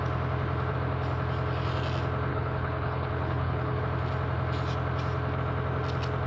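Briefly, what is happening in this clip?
An engine idling steadily.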